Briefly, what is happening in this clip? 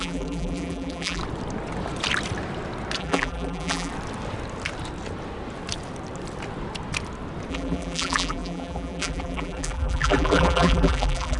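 Hands digging in wet, sticky mud.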